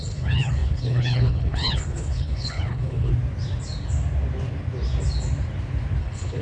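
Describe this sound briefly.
Very young kittens mewing.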